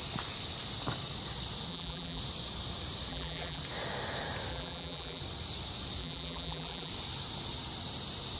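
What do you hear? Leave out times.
Steady chorus of insects, a high continuous buzz, with now and then the rustle and crunch of footsteps through undergrowth and leaf litter.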